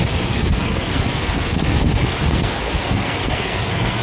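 Air buffeting the microphone: a steady, uneven low rumble under a hiss, with faint rustling.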